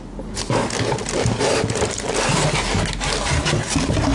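Cardboard packaging being handled: a dense crackle of crinkling, scraping and small knocks that starts with a sharp knock under a second in.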